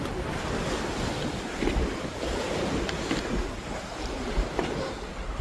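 Wind blowing over the microphone: a steady, even rush with uneven low buffeting, and no other clear sound.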